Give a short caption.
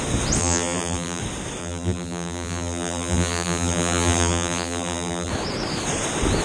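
Whitewater rapids rushing loudly around a kayak, heard close up from the boat, with brief splashes throughout.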